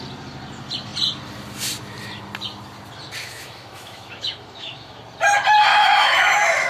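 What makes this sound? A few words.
rooster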